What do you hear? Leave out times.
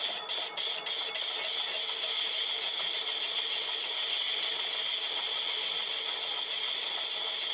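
Myford ML7 lathe turning a large flywheel casting on its faceplate, the tool cutting metal with a loud, steady, high-pitched scraping hiss.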